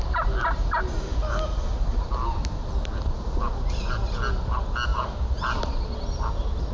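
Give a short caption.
A flock of flamingos calling.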